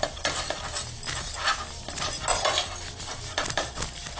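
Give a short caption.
Green scouring pad scrubbing grime off the inside and rim of a stainless-steel pot: a continuous back-and-forth rasping, broken by sharp clicks and knocks of metal and bangles against the pot, with a few short squeaks.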